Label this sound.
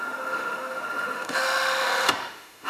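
cutting machine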